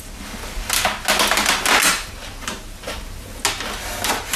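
A run of irregular light clicks and taps, several in quick succession about half a second in and a few more near the end.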